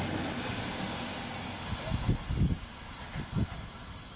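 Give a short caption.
Passenger train hauled by an EU44 (Siemens Taurus) electric locomotive running through a station at speed.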